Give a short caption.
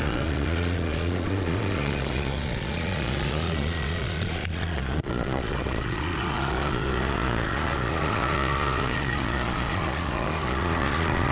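A 125cc dirt bike's single-cylinder engine running under throttle while wheelieing, its pitch rising and falling with the throttle.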